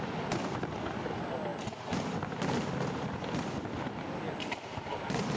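Aerial firework shells bursting in a display: a series of sharp bangs, roughly one a second, over a continuous rumble and crackle of other bursts.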